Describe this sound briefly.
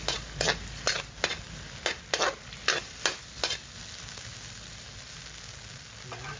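Onions and sauce sizzling in a large aluminium wok while a utensil stirs them, clacking and scraping against the pan in quick runs of strokes.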